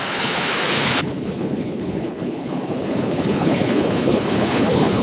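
A steady hiss that cuts off about half a second in, then surf washing on a beach with wind buffeting the microphone in rough surges that swell toward the end.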